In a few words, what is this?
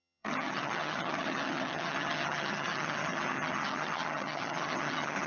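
helicopter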